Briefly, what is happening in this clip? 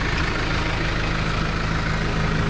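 Case IH 75C tractor's four-cylinder diesel engine running steadily, a constant low hum with a noisy hiss above it.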